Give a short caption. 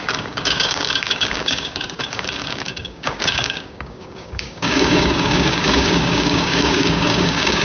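Hand-cranked Alexanderwerk rotary drum grater grating almonds.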